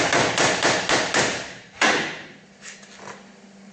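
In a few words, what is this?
hammer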